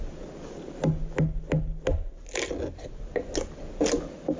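Wood struck on wood: wooden keys being knocked into the grooves of a heavy log door panel. Four sharp knocks about a third of a second apart starting about a second in, then lighter, irregular knocks.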